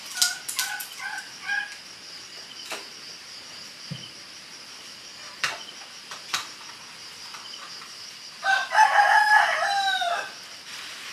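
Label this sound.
rooster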